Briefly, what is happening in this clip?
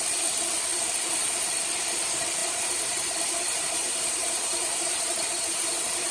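Horizontal band sawmill running, its band blade cutting lengthwise through a log: a steady machine hum with a constant hiss.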